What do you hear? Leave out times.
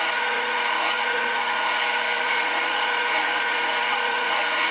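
Wood lathe running with a steady whine while a hand-held gouge cuts the face of a spinning heart-shaped cherry blank, a rough, ragged cutting noise over the motor.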